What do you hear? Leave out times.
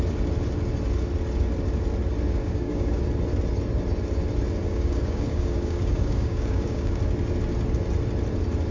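Steady machinery hum of a tanker under way, over a fluttering low rumble of wind on the microphone.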